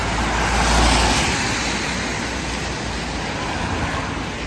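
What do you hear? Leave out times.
Road traffic on a rainy street: a steady hiss.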